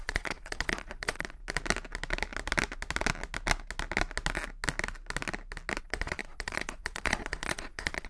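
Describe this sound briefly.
Plastic multi-pocket file case handled close to the microphone: a dense, irregular run of rapid crackles and clicks as the stiff plastic is gripped and flexed.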